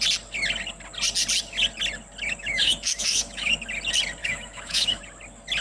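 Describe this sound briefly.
A flock of budgerigars chirping and chattering, many short rapid calls overlapping continuously.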